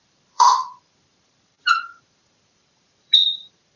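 African grey parrot giving three short calls: a sharp, loud call about half a second in, then two brief whistled notes, the last one higher in pitch.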